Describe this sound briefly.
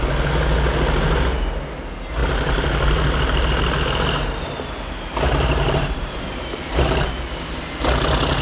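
Class 37 diesel locomotive 37716 working hard inside a tunnel, its wheels slipping on greasy rails. The power repeatedly drops off and surges back, and a turbocharger whine rises and falls again and again over the heavy engine sound.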